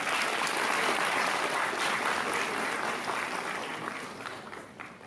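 Audience applauding, a dense crowd clapping that is loudest at the start and dies away toward the end.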